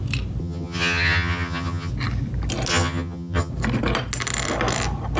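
Plastic Lego bricks clicking and clattering against each other and on a wooden tabletop as pieces are handled and snapped together: a scatter of sharp, irregular clicks.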